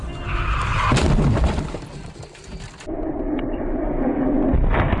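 Dashcam recording of a car collision: road and engine rumble with a loud crash impact about a second in, and a second loud impact just before the end, after a cut to a more muffled copy of the crash.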